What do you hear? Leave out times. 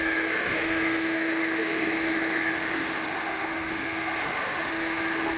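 i-mop floor scrubber running steadily as it is pushed over wet porcelain tiles: a constant motor hum with a held tone and a hiss, from its rotating brush heads and suction.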